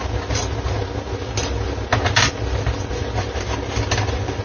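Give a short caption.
Scattered clicks and light taps from a screwdriver undoing the small screws in the plastic case of a Toshiba Satellite C850 laptop.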